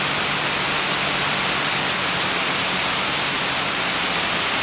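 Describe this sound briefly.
Steady rushing noise of airflow in flight, with a low, even drone underneath that wavers slightly in pitch.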